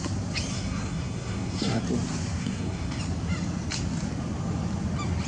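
Monkeys giving short, sharp squeaky calls, about five over a few seconds, over a steady low hum.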